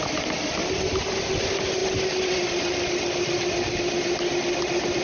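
A motor's steady hum on one unchanging pitch, starting about half a second in, over a low rumbling background.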